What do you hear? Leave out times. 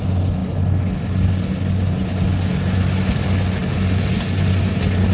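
Kubota rice combine harvester running steadily as it cuts and threshes rice, its diesel engine hum overlaid by a hiss that grows louder as the machine comes closer.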